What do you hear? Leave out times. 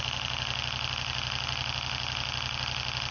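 Twin-cylinder steam engine running steadily.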